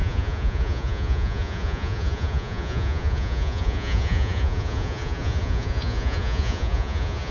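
Steady low rumble of wind buffeting the microphone of a camera riding on a moving bicycle.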